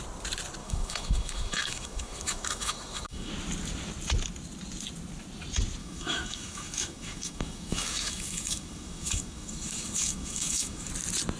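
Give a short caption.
Hands building a wall of short log rounds set in wet mud: scattered soft knocks of wood set down and rustling of mud being pressed into the joints.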